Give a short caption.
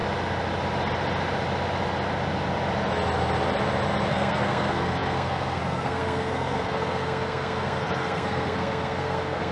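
Heavy diesel demolition machinery running steadily at a working pitch, with engine and hydraulic tones that shift up and down a few times.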